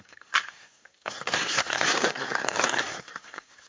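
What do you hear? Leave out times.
Crinkling and rustling of a plastic bag as handfuls of peanuts are grabbed out of it to toss onto the deck, in two spells.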